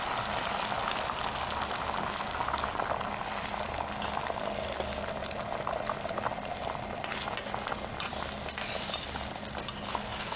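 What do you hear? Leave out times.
Oil sizzling quietly on a hot flat-top griddle.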